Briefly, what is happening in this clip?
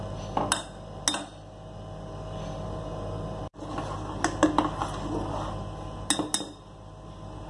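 A metal spoon stirring milk in a stainless steel pot, scraping and clinking against the sides in scattered bursts, over a steady electrical hum.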